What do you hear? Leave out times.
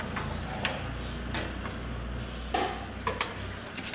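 Scattered light clicks and knocks from hands working at a sheet-metal machine cabinet.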